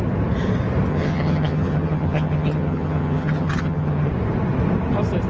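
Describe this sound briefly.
Steady airliner cabin noise in flight: the low rush of the engines and airflow.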